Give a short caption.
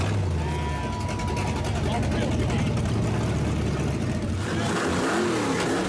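Monster truck engine running steadily at low speed, a continuous low drone, with people shouting and whooping at it several times as it passes.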